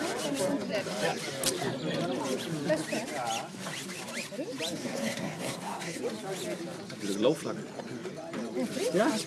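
Indistinct voices of several people talking, over the scratching of a hand brush scrubbing a bicycle wheel's rim and tyre with soapy water.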